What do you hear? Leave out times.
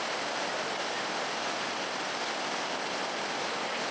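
Floodwater rushing steadily through breaches in an earthen road embankment, churning into whitewater as it pours across where the road has washed out.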